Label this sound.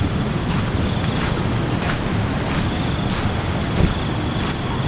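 river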